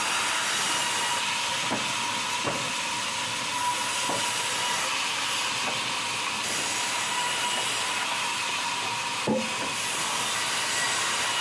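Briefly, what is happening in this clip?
Sawmill band saw running and cutting through logs fed by hand: a steady hiss with a thin, even whine.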